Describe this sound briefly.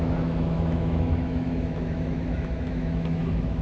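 Steady low drone of a car ferry's machinery, with a constant two-note hum over a rumbling wash of noise.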